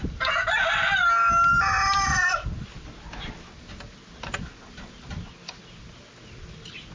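A rooster crows once near the start, a loud call of about one and a half seconds in two parts. After it come scattered light clicks and taps as the plastic bracket of the solar light is worked onto the bamboo pole.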